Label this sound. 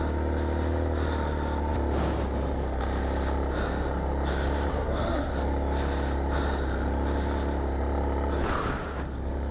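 motorcycle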